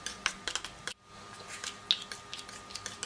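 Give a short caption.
A metal putty knife scraping and tapping on a board as sawdust is worked into white wood glue to make a filler paste, in quick short strokes.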